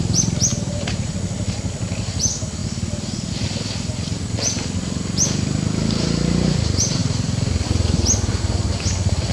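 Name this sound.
bird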